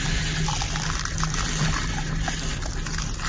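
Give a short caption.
Water gushing steadily from a delivery pipe on a compressor-driven borewell, over a steady low hum.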